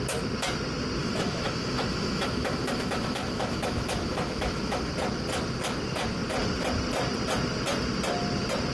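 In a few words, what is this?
drilling rig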